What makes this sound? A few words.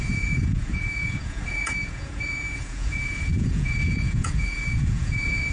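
reversing alarm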